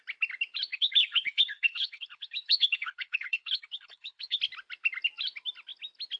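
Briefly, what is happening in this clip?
Caged decoy bulbul singing: long runs of rapid, bubbly chirping notes in two bouts, with a short lull between them.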